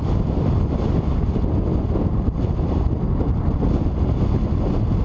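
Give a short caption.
Wind and road noise buffeting a camera on a car's hood as the car drives along, easing off as it slows into stopped traffic.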